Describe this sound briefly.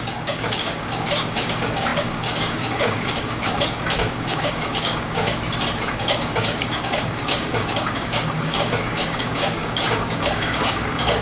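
A mechanical clock ticking steadily, with an even run of light ticks over a faint steady low hum.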